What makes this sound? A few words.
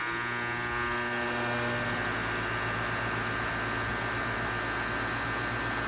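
air conditioner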